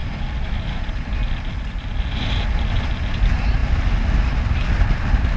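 Wind buffeting the microphone on the deck of a moving sailboat, an uneven low rumble with a faint hiss above it.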